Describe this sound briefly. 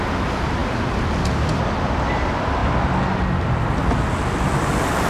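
Steady outdoor street ambience: a low, even traffic rumble, with a couple of faint clicks.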